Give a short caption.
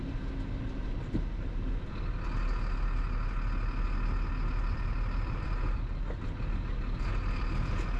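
Inside the cab of a Chenglong truck on the move.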